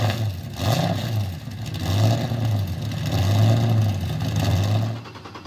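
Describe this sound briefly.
A Nissan Silvia S14's swapped-in 6.2-litre LS3 V8 is blipped hard and repeatedly while standing still, each rev rising and dropping back. Later the engine runs on track, its pitch rising and falling over and over as the throttle is worked through a drift.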